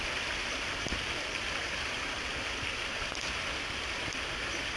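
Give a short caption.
Steady rush of running water, with scattered sharp clicks.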